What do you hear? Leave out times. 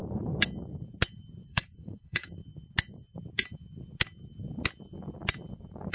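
The back of a hatchet head hammering thin metal stakes into the ground.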